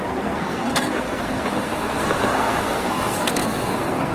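Steady rainy-cafe ambience: a continuous hiss of rain over muffled room noise, with a few light, sharp clicks, the sharpest near the end.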